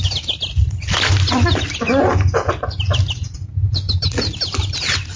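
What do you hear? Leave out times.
Chickens feeding: many quick beak taps pecking feed off cardboard, with clucking and high chirps throughout.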